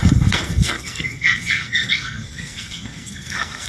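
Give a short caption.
Pug puppies giving short high whimpers and yips in small clusters.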